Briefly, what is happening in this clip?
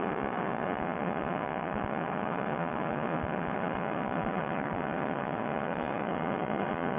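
Paramotor trike's Fresh Breeze Monster two-stroke engine running steadily in flight, a constant drone mixed with wind rush, heard muffled as through a helmet headset microphone.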